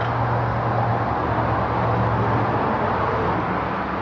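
Steady vehicle noise: a low engine hum under a broad, even hiss, like nearby road traffic.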